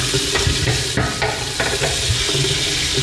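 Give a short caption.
Kitchen tap running onto raw fish in a stainless steel sink, splashing as the fish is rubbed clean under the stream.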